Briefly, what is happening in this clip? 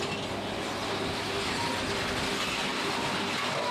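Spiked steel compaction roller of a Bergmann RPM 7700 roll-packer rolling through old tyres and waste in an open container. It makes a continuous grinding, clanking noise of metal, with a few brief high squeals and occasional sharp knocks over a steady low hum.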